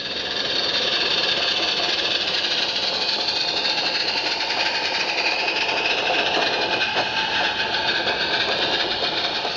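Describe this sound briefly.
Small live-steam garden-railway locomotive running with a fast, even chuffing and hiss.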